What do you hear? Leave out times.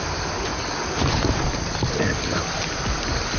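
Steady rushing of flowing creek water running high after rain.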